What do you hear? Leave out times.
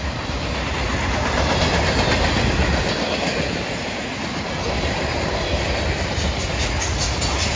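Freight cars of a manifest train (gondolas and covered hoppers) rolling steadily past, steel wheels running on the rails.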